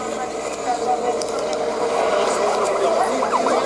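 Indistinct talking from several people at once, with vehicle noise underneath.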